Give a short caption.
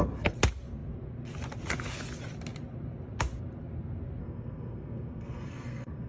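Food-prep handling sounds on a wooden cutting board.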